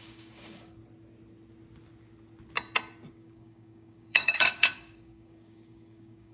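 Metal spatula clinking against a ceramic plate as a baked fish roll is slid onto it: a couple of clinks about two and a half seconds in, then a louder quick rattle of clinks about a second and a half later, over a low steady hum.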